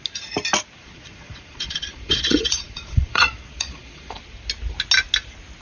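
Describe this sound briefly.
Scattered clinks and taps of metal spoons against enamel bowls and mugs as people eat and drink.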